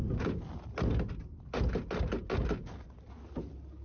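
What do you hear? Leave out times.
Steel doors of a 1957 Plymouth Sport Suburban station wagon being swung and pushed shut several times.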